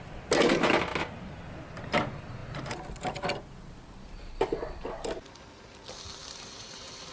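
Oyster shells clattering and clicking against a metal wire grill rack as they are set down with metal tongs: a quick cluster of loud clicks about half a second in, then scattered clicks. Near the end a steady high sizzle sets in from the grill.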